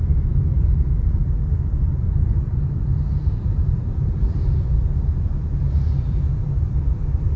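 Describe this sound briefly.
Steady low rumble of a car on the move, heard from inside the cabin: road and engine noise.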